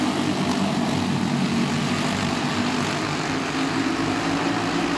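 A pack of dirt karts with Briggs & Stratton Animal four-stroke single-cylinder engines running together, a steady blended drone of many engines.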